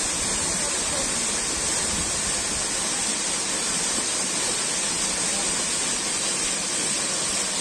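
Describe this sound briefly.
Waterfall pouring onto rocks and splashing into a pool: an even, unbroken rush of falling water.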